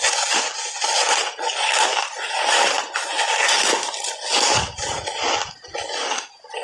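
Mouth crunching and chewing big bites of reshaped ice thickly coated in matcha powder: a dense, irregular run of crackling crunches, dipping briefly near the end.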